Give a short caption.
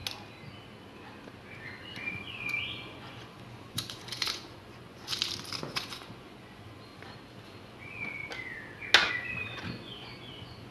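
Garlic being crushed in a metal garlic press over a ceramic bowl, with scattered sharp clicks and knocks from the press's handles and jaws. A bird chirps a few times in the background.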